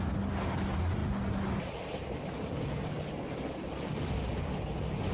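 Wind on the microphone over the low, steady running of a fishing boat's engine and water noise. About two seconds in, the sound changes and drops a little quieter.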